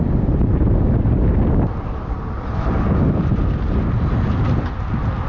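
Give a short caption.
Wind buffeting the microphone of a camera on a moving road bike, a loud, steady rush with most of its weight low down.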